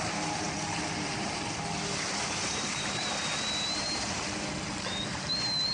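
Jet ski engine running as it speeds past, a steady drone over a wash of water and wind noise. A thin, high wavering whistle sounds twice in the second half.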